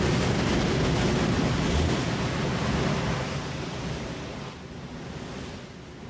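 Ocean surf washing in, a steady sound of waves that fades out gradually over the last few seconds.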